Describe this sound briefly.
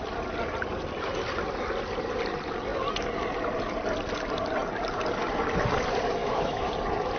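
Many fish thrashing and splashing in shallow muddy water: a steady wash of small splashes and churning.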